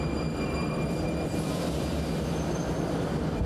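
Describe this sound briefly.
Metro train running and slowing.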